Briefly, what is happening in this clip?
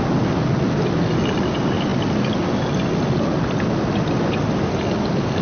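Two-stroke fuel mix pouring faintly and steadily from a gas can's spout into a chainsaw's fuel tank.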